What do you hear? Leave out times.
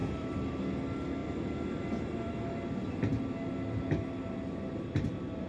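A BB 22200 electric locomotive and its rake of stainless-steel regional coaches rolling slowly past: a steady rumble of wheels on rail, with clicks as the wheels cross rail joints.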